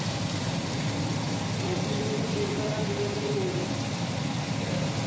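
Steady low hum with a hiss over it from a kitchen stove where chicken cooks in a pan over a lit gas burner, with faint voices in the background partway through.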